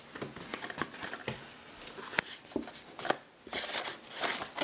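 A cardboard box being opened by hand: scattered light clicks and taps as the flaps are worked loose, then a stretch of rustling and scraping near the end.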